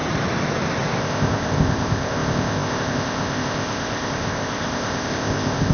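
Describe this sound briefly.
Ocean surf washing up a sandy beach, with wind buffeting the microphone.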